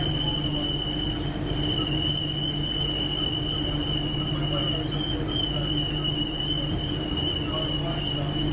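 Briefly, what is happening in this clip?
1967 St. Louis Car Silverliner III electric railcar running, heard from its cab: a steady low hum and rumble.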